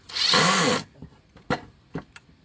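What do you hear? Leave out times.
Power drill driving screws into wood in five short bursts, its motor speeding up and slowing down with each pull of the trigger, with a couple of sharp clicks between.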